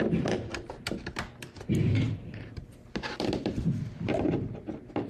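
Irregular run of small plastic clicks and knocks as a ClickShare button's cable and connector are handled and plugged into the ClickShare C-10 base unit to pair the button.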